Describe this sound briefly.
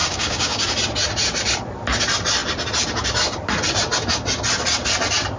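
Soft pastel stick scratching across gritty pastel paper in quick repeated back-and-forth strokes as white highlights are laid over earlier colour.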